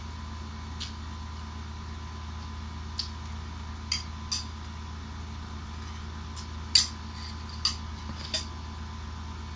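Spoon and plates clinking: about eight short, sharp clinks, the loudest about six and a half seconds in, over the steady hum of an electric fan.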